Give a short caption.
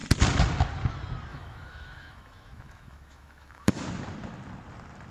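Fireworks display.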